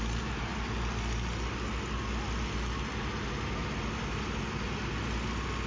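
Several diesel tractor engines running together, held steady at raised revs around 2000 RPM.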